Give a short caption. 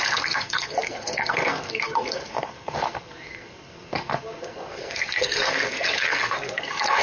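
Jute (saluyot) leaves being washed by hand in a metal basin of water: sloshing, splashing and dripping with small clicks of hands against the basin.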